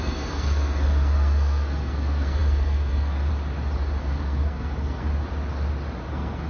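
Long Island Rail Road bilevel passenger train pulling away around a curve, its low rumble and wheel noise on the rails slowly fading.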